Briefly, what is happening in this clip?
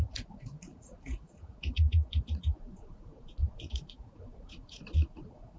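Grey-headed woodpecker pecking at food hung on a feeder pole: faint, sharp taps of its bill, some single and some in quick runs of five or six.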